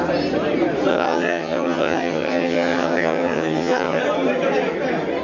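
Several people talking at once in a large room: overlapping chatter with no single clear voice.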